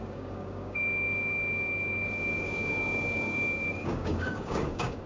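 Tram's door-closing warning tone: a steady high beep lasting about three seconds over the low hum of the tram interior, followed by a short run of knocks and clunks.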